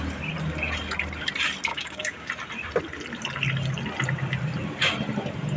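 Ducklings splashing and dabbling in a shallow plastic basin of water: scattered small splashes and drips, one a little louder about four and a half seconds in.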